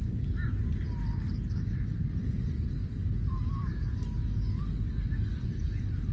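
Field ambience: a steady low rumble with faint bird calls, a few short wavering chirps early on and a longer warbling run near the middle.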